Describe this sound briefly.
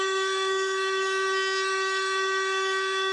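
Civil-defence siren sounding the Austrian 'Warnung' (warning) signal as a test: one loud, steady, unbroken tone that neither rises nor falls. This is part of the three-minute continuous tone that warns of an approaching danger.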